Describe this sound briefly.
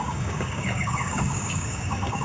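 Steady high-pitched drone of an insect chorus.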